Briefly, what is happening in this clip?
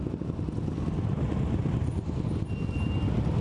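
Many motorcycle engines running together in a slow-moving pack close behind, mixed with the engine of the Vespa scooter carrying the microphone.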